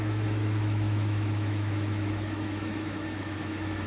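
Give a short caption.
Thermo IEC Multi RF refrigerated centrifuge running at 5000 rpm with a steady hum.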